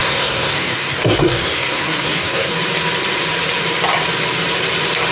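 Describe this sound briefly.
Lamb meat sizzling steadily as it fries with onions in hot oil in a stainless steel pot, with a few sharp clinks and knocks scattered through.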